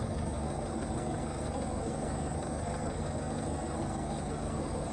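An engine idling steadily, a low, even running hum without change.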